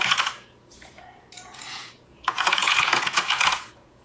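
Rapid typing on a computer keyboard in two short bursts of keystrokes: one ending just under half a second in, the other starting nearly two and a half seconds in.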